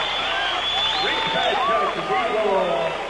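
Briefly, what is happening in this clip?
A ring announcer's amplified voice drawing words out in long held tones, with crowd noise behind it.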